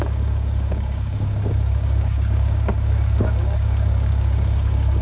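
A Cessna 172SP's four-cylinder Lycoming engine and propeller heard from inside the cabin: a loud, steady low drone. A few light knocks or rattles come through in the first few seconds.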